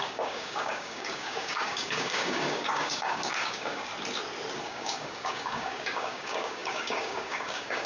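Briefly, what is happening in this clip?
Ten-week-old bullmastiff puppy gnawing a frozen chicken wing, with scattered crunches and clicks of teeth on bone.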